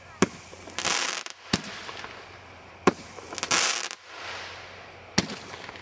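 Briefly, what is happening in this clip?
Consumer 1.4G aerial fireworks going off in a sequence.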